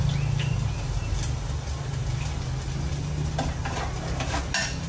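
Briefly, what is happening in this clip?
A cooking utensil knocks and scrapes against a wok and a metal draining pan as fried shrimp fritters are lifted out.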